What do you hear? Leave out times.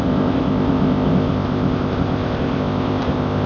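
Steady road and engine noise inside a moving campervan's cab, with a heavy low rumble.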